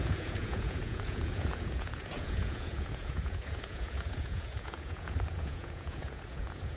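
Wind buffeting the microphone in a fluctuating low rumble, under a steady hiss scattered with small crackling ticks.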